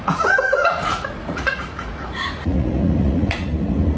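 A short pitched call in the first second, then a low steady hum and a single sharp tick from a mechanical pendulum metronome about three and a half seconds in.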